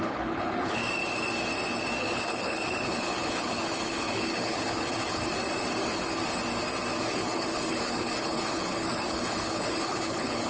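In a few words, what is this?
lathe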